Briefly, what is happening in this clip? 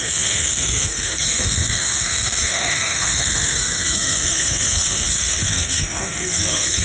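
Chicken pieces sizzling on a flat-top griddle.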